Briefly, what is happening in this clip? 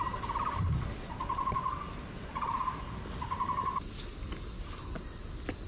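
Insects chirping in a forest.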